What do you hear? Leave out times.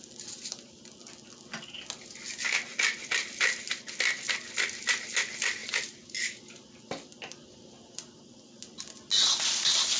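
Egg frying and sizzling in a hot hammered steel wok while a metal spatula scrapes and clinks against the pan in quick repeated strokes.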